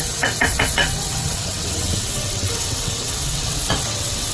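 Onions frying in oil in a pan, a steady sizzle. A spoon taps the pan five times in quick succession in the first second as ground spices go in, and a wooden spoon then stirs them through.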